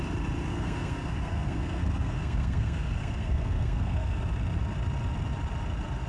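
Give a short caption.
Road traffic heard from among the vehicles.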